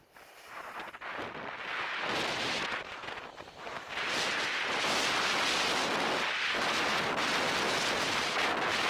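Wind rushing over a skier's action-camera microphone during a fast downhill run, growing louder over the first few seconds and then a steady loud rush from about four seconds in.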